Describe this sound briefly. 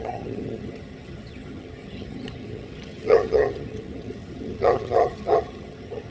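A dog barking in three short groups of two or three barks each, over a low steady background rumble.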